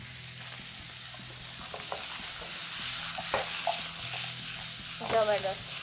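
Mixed vegetables sizzling in hot oil in a frying pan as they are tossed and stirred in a sauté. The sizzle grows louder about halfway through, with a few light clicks of food and pan.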